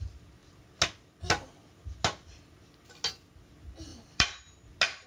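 Sharp wooden knocks, about seven at uneven intervals, as the back leg of a wooden baby gym frame is hammered into place.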